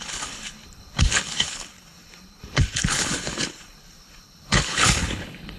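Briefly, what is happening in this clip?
A hoe chopping into a dry earth bank.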